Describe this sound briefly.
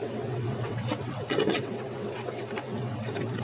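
Irregular clicks, taps and scrapes of hand work on the metal of an anvil/vise, scattered throughout, over a steady low hum.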